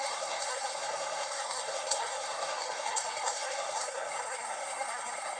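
LokSound 5 sound decoder in an Atlas MP15DC HO-scale model locomotive playing a diesel switcher idling with its air compressor running, through two small sugar-cube speakers, so it comes out thin with no deep bass. A few faint ticks about one and a half and two and a half seconds in.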